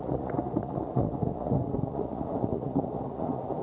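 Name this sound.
thunder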